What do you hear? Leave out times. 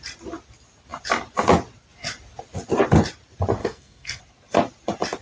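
A blue balloon being handled and rubbed in the hands, giving short, irregular squeaks and rubs.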